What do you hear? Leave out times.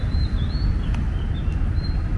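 Several short bird calls, some of them wavering, over a steady low outdoor rumble.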